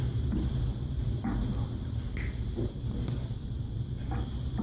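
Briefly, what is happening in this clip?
Pieces of dark chocolate broken off a bar and dropped one by one into milk and cream in a steel saucepan.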